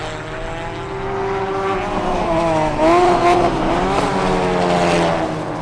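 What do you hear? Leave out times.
Several race cars driving through a corner one after another. Their engine notes rise and fall and overlap as each car passes.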